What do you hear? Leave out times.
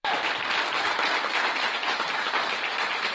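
Audience applauding.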